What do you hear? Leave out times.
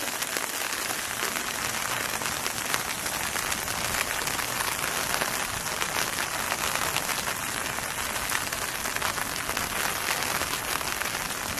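Steady rain falling on surfaces: a dense, even hiss made of countless small drop impacts.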